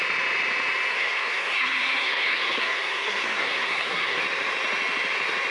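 Handheld electric mixer running steadily with a high whine as its beaters whisk eggs and vanilla in a bowl.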